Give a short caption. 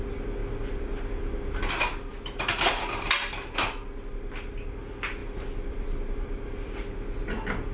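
Kitchenware clinking and clattering.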